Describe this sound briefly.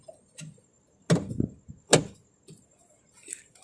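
Clicks and knocks from hands working on the window regulator's glass clamp inside an Audi A4 B8 rear door.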